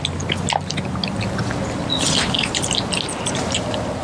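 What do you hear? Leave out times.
An Australian Kelpie–German Shepherd mix dog chewing and tearing at raw turkey: an irregular run of smacks and clicks from her jaws working the meat.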